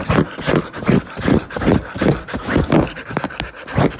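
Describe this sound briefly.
A husky panting rapidly with its mouth open, right at the phone's microphone.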